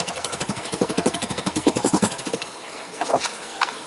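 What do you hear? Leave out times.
A long blade stabbing and scraping into the fibrous pith inside a coconut palm trunk section.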